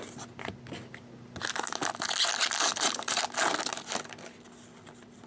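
Foil trading-card pack wrapper crinkling and tearing as the pack is opened by hand: a loud burst of crackling from about one and a half seconds in to about four seconds in. Before it, light clicks of cards being handled.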